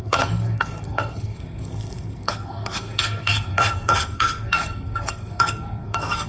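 Wooden spatula and chopsticks tapping and scraping against a ceramic dish while noodles and cabbage are tossed: a string of sharp clacks, each with a brief ring, coming faster in the second half.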